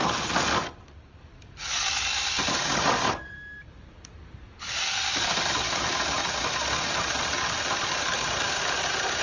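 KY255 cordless mini pruning chainsaw with a brushless motor, its chain cutting through a log. It cuts out about a second in and again about three and a half seconds in, each time for a second or so, then picks up again and runs steadily through the cut; the stop is its overload protection shutting the motor off so that it does not burn.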